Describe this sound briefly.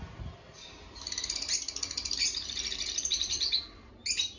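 Caged peach-faced lovebirds calling in short, sharp, high chirps, coming in clusters of rapid chatter with pauses between.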